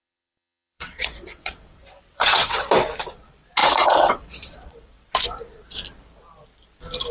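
Scissors snipping through thick super-bulky yarn, two cuts about a second and a half apart, among short clicks and rustles of the yarn and scissors being handled.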